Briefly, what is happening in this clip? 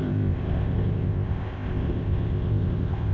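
Diesel engine of a Hydrema 922C articulated dump truck labouring as it drives through deep mud, its engine speed repeatedly rising and falling under load, with a heavy low rumble.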